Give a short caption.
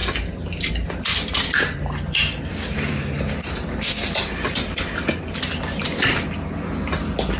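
Close-up eating of snow crab legs: irregular cracks and crackles of the shells, with wet sucking and smacking as the meat is pulled out.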